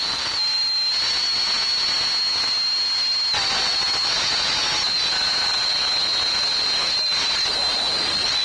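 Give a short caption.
3D-printed FPV quadcopter's high-KV brushless motors and propellers on a 6S battery in fast flight: a steady high-pitched whine over a rush of air, heard from the quad's own onboard camera.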